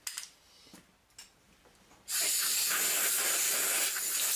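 Compressed-air blow gun blasting chips out of a milling-machine vise: a steady hiss that starts about two seconds in and cuts off sharply near the end, after a few light clicks.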